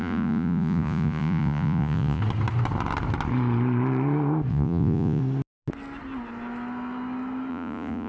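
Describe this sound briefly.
Rally car engine at race pace on a tarmac stage.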